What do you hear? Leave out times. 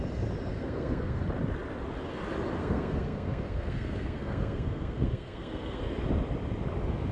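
Wind buffeting the action camera's microphone over the wash of breaking surf, a steady low rumble throughout.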